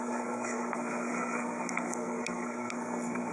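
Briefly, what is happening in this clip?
Steady hum and hiss of running aquarium equipment, with the bubbling of an air curtain in the tank. A few sharp clicks break in.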